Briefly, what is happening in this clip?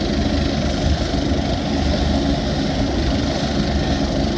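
Medical helicopter running on the ground with its rotor turning: a loud, steady high turbine whine over a fast low chop from the blades.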